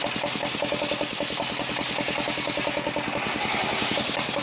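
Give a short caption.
Engine-driven circular saw with a large disc blade ripping kapok (randu) wood: the engine runs steadily with a regular pulsing beat, and the hiss of the blade cutting the soft wood comes and goes.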